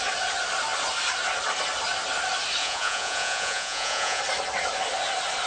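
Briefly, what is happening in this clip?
Jasic Cut 45 air plasma cutter on a CNC table cutting through sheet metal: a steady hiss of the plasma arc with a wavering whine running through it.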